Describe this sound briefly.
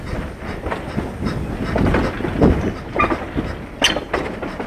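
Slate wagons of a narrow-gauge train rattling and clanking irregularly over the rails as the Hunslet saddle-tank steam locomotive Britomart propels them slowly. The locomotive's working is heard under the rumble.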